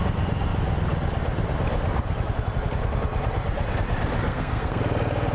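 Motorcycle engine running while being ridden: a steady low engine note under a constant rush of noise from the ride.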